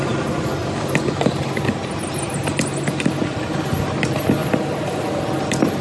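Soccer ball being tossed up and trapped with the inside of the foot on artificial turf: a series of sharp knocks of ball on boot and turf amid footsteps, the loudest about five and a half seconds in.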